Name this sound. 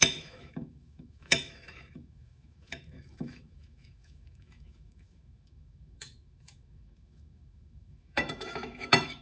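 cutlery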